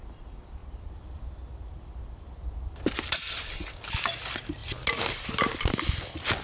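Boots walking through dry leaf litter and fallen sticks on a woodland floor, with leaves crunching and twigs cracking and snapping underfoot. The crackle starts about two and a half seconds in; before that there is only a faint low rumble.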